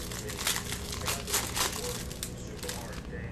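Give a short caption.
Trading card pack wrappers being torn open and crinkled by hand as the packs are unwrapped and the cards handled.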